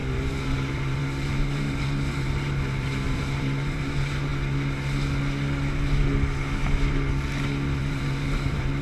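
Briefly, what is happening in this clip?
Sea-Doo jet ski engine running at a steady cruise.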